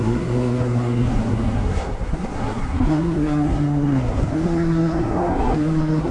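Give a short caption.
Kawasaki Z800's inline-four engine under heavy wind rush at high speed.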